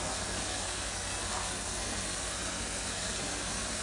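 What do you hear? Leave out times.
Golden Boat touchless car wash machine running: a steady hiss of high-pressure water spraying onto the car, over a steady low machine hum.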